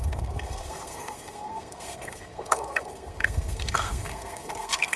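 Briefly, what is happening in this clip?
A sponge and cloth in rubber-gloved hands rubbing and scraping over a plastic windowsill, with scattered small knocks and taps, over a faint steady hum.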